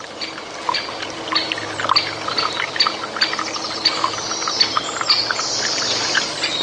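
Great spotted woodpeckers calling: short, sharp, high calls repeated about every half second, with some longer high notes about four and a half seconds in. Water trickles faintly beneath.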